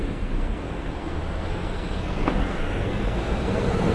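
Road traffic on a city street: motor vehicles running past with a steady low rumble, and a faint rising whine near the end.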